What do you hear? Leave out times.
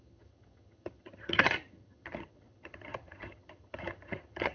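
A Lego-brick candy machine being handled: many light plastic clicks and knocks of the bricks.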